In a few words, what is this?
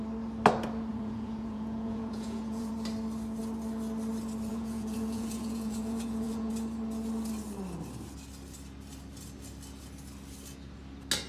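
steamer tray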